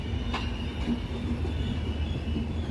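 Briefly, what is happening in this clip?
Passenger coaches of an arriving express train rolling slowly past: a steady rumble of wheels on rail, with a thin, high wheel squeal that wavers in pitch and a few sharp clicks as wheels cross rail joints.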